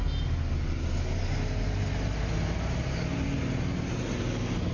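Ashok Leyland truck's diesel engine running with a steady low rumble as the truck moves off.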